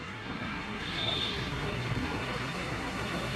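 Steady low rumble of street traffic that swells a little midway.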